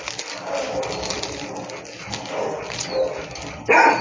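Dog barking, fairly faint and intermittent, with one short, much louder bark near the end.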